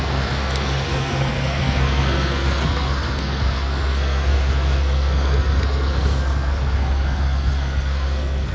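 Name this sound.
engine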